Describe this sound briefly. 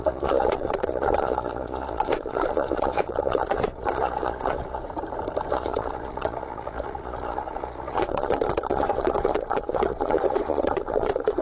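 Steady ride noise from a vehicle moving along a rough dirt trail, with frequent sharp rattles and knocks as it bumps over the ground.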